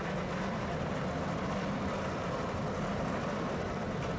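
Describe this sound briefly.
San Francisco cable car on its street track, with the steady rumble and clatter of the car and the moving cable in the slot beneath the street.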